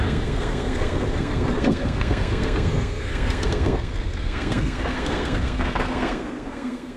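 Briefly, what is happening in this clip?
Mountain bike riding fast down a dirt singletrack, heard from a camera mounted on the rider or bike: a continuous rumble of tyres and wind with frequent clicks and rattles over bumps.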